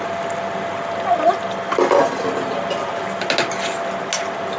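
Cookware clatter: a loud double knock of a plate or lid against the pot about two seconds in, then two lighter clinks, over a faint steady hum. A short faint squeak comes about one and a half seconds in.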